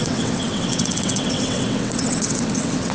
SMIP RANCH, D.R.A.P., San Mateo County, CA, USA - Clicks